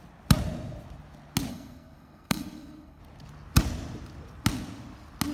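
Gloved strikes and kicks landing on Muay Thai pads: six sharp smacks about a second apart, each echoing in a large hall.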